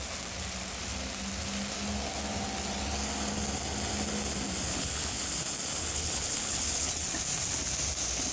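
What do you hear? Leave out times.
Handheld ice fountain firework burning, a steady hissing spray of sparks, with a faint high tone that slowly falls in pitch as it burns.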